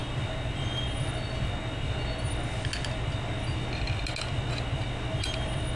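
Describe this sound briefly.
Metal parts being handled and screwed together: an aluminium dovetail plate and tube ring giving scattered small metallic clicks and a few brief squeaks as the screws are fitted, over a steady low hum.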